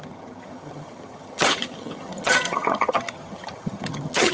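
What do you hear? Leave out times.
Air rifles firing.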